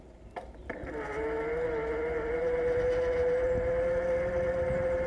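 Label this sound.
bicycle brake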